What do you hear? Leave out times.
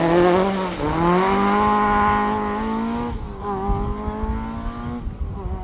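Ford Escort Mk2 rally car's engine pulling hard away under full acceleration.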